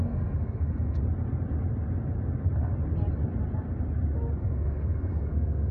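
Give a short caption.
Steady low rumble of a Toyota car's engine and tyres heard from inside the cabin while driving.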